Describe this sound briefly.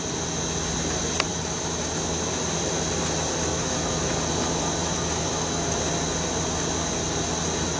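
Steady outdoor ambience.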